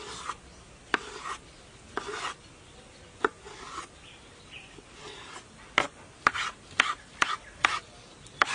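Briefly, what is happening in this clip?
Kitchen knife cutting aloe vera leaf and dicing its gel on a wooden cutting board.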